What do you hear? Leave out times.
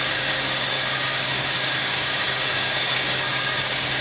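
Band saw cutting through a stack of metal sheets: a steady, loud hiss of the blade in the metal over a constant machine hum, unchanging throughout.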